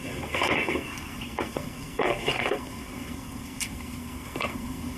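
Utensils clinking and scraping against cooking pots and dishes in a handful of short, separate knocks, the loudest about two seconds in.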